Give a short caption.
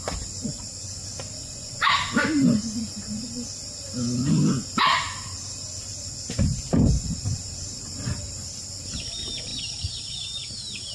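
Steady high insect chorus.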